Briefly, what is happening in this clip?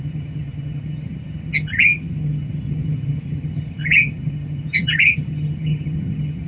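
Sooty-headed bulbul (kutilang) calling loudly: short, sharp call notes repeated at irregular intervals, often in quick pairs.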